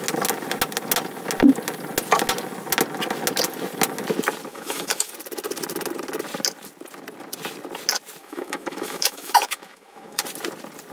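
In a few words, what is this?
fire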